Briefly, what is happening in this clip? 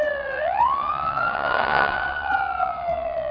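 Police siren wailing.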